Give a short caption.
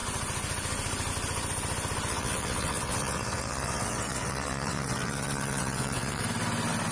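Rusich T-12 mini tractor's single-cylinder diesel engine running as it pushes snow with a front blade.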